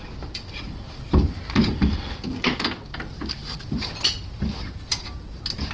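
About half a dozen light metal knocks and clicks as an Arctic Cat 650 H1's front differential housing is wiggled against the frame to work it off the drive-shaft spline.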